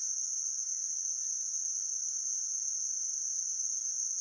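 Steady, unbroken high-pitched drone of an insect chorus, crickets, with a soft low thump right at the start.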